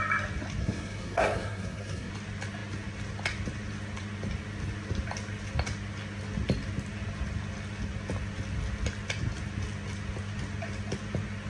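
Stone mortar and pestle pounding a moist chili paste: irregular dull knocks, one sharper knock about a second in, over a steady low hum.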